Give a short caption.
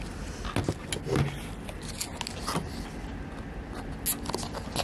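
Fingers prying and gripping at the tight-fitting lid of a paper congee cup, giving scattered clicks, small snaps and scrapes as the lid resists coming off. A low steady hum runs underneath.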